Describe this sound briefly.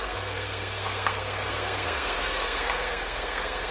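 Handheld hair dryer running steadily, its nozzle blowing close onto short wet hair, with a few light clicks.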